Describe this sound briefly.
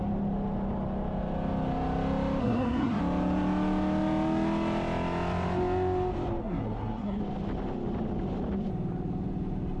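2013 Ford Mustang GT's 5.0-litre V8 heard from inside the cabin under hard acceleration.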